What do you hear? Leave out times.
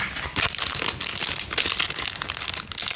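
Foil Yu-Gi-Oh! booster pack wrapper being torn open and crinkled in the hands.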